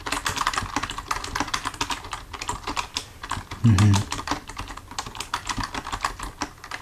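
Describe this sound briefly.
Typing on a computer keyboard.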